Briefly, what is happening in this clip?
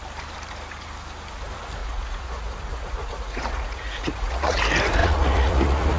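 Dogs barking repeatedly.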